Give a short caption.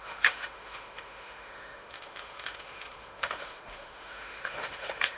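Clear plastic cover sheet being peeled back off a sticky diamond-painting canvas: scattered crinkles and crackles.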